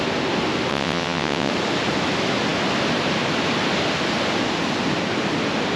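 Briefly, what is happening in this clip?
Niagara River rapids above Niagara Falls rushing fast and hard: a loud, steady wash of churning water.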